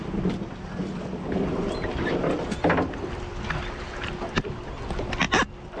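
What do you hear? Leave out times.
Fishing boat at sea: wind on the microphone and water against the hull over a steady engine hum.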